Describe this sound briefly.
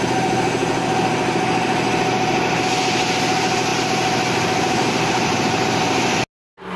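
Large gantry CNC machining centre milling a welded steel machine frame: a steady mechanical whine over dense workshop machine noise.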